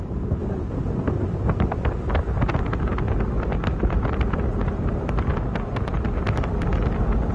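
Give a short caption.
A car driving on a rough dirt road: a steady low rumble with wind buffeting the microphone and many small sharp clicks throughout.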